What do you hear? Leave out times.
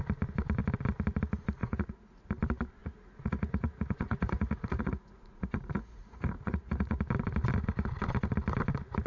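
Continuous loud rattling and jolting from a mountain bike and its bike-mounted camera being shaken over a rough path, a fast, irregular clatter with a few brief easier stretches.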